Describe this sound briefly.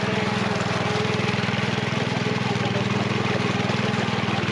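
Walk-behind power tiller's engine running steadily under load as its rotary blades churn through flooded paddy mud, an even engine drone with no change in speed.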